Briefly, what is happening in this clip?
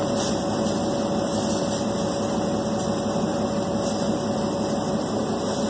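City bus engine and cabin noise heard from inside the bus.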